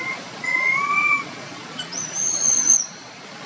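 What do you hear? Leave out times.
Baby long-tailed macaque making thin, whistle-like crying calls: a few short rising whimpers and a couple of higher squeals, infant distress calls.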